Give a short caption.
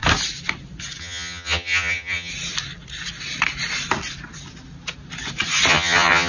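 Paper instruction sheet rustling and crinkling as it is handled and unfolded, with small ticks and scrapes of paper.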